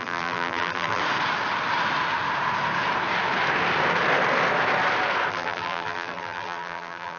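A pack of road-racing bicycles rushing past close by on a descent: a broad rush of tyres and wind that swells to its loudest about halfway through, then fades.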